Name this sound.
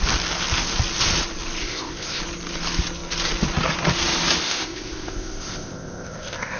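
insects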